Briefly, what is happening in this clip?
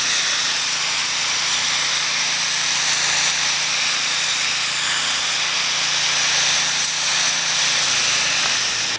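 Low-pressure roof-washing rig spraying water onto flat roll roofing: a steady hiss of spray over a steady mechanical hum from the pump.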